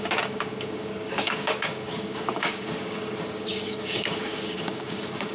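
Knife blade striking a wooden chopping board a handful of times at an uneven pace while garlic is cut, over a steady hum.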